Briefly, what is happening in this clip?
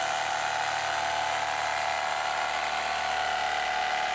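Electric carving knife running steadily as its blades cut through a foam case insert, a steady motor whine.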